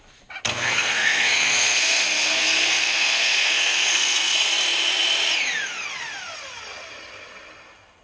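Electric compound miter saw motor switched on about half a second in, whining up to speed and running steadily while the blade is lowered slowly through a small wooden block. It is switched off about five and a half seconds in, and the blade winds down in a long falling whine.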